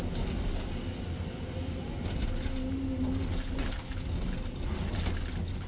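Sany SY305 excavator's diesel engine and hydraulics running under work, a steady deep rumble with a hum that swells briefly in the middle, and a few light knocks.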